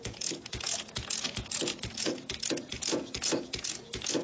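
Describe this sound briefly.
Ratchet wrench with a 5/8 socket clicking in quick back-and-forth strokes as it unscrews an oil-sump drain plug that has already broken loose.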